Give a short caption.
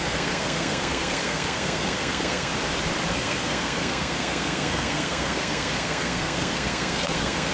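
Steady, even rushing noise with no rise or fall, and a couple of faint clicks.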